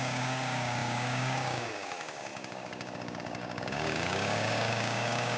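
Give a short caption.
Poulan Pro two-stroke gas chainsaw running.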